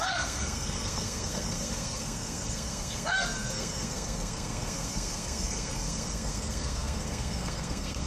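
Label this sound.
animal call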